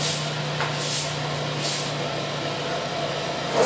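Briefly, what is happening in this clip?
Chevrolet Cruze engine idling at the exhaust tip, breathing through aftermarket Stivo headers with the stock resonator and muffler: a steady low hum.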